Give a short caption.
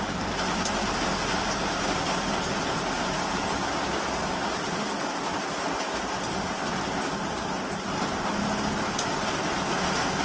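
Heavy rain and wet-road noise heard from a moving vehicle.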